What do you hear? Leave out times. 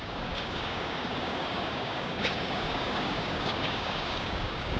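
Sea water rushing and splashing along the hull of a sailboat under way, with wind buffeting the microphone as a steady rushing noise.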